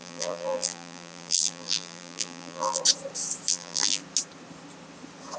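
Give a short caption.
Hands handling and pressing a cardboard album cover on a cutting mat: scattered light clicks and taps with short soft rustles of the card, over a faint steady low hum.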